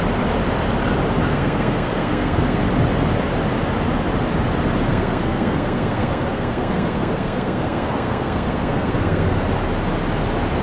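Wind buffeting the camera microphone: a steady rush of noise with an unsteady low rumble.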